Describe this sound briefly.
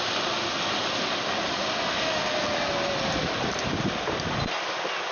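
Steady wind noise on the microphone, with a motorboat's engine faintly heard passing.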